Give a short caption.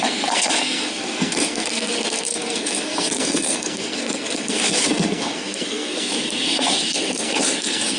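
Handling noise: irregular rustles, clicks and clinks as handbags with chunky gold chain straps are moved about in a cardboard box lined with plastic.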